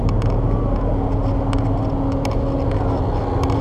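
Idling engines of stopped traffic close alongside a passing bicycle, a steady low rumble. A steady hum comes in a little under two seconds in and holds, with a few light clicks scattered through.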